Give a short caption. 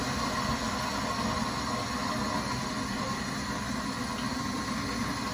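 Kitchen tap running steadily into the sink while a wooden cutting board is rinsed under it.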